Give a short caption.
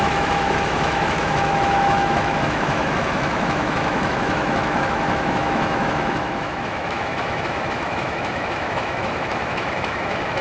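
Class 50 diesel locomotive standing with its English Electric 16CSVT V16 diesel engine running steadily, a high steady whine over the engine noise.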